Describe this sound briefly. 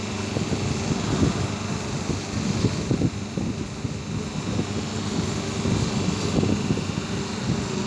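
Semi-automatic hydraulic double-die paper plate making machine running: a steady hum from its hydraulic pump motor, with a few sharp clicks.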